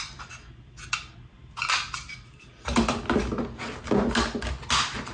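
Pistol magazines and small accessories being handled: metal and plastic clicks and clacks. There are a few separate clicks in the first half, then a busier run of knocks, with the two loudest near the end.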